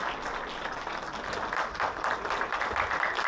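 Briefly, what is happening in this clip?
Audience applauding.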